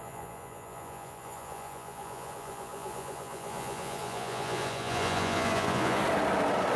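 EWS Class 66 diesel-electric locomotive, with its two-stroke V12 engine, approaching at the head of a freight train, its engine note growing steadily louder. About five seconds in it passes close by and the sound jumps to a loud rush of engine and wheel-on-rail noise.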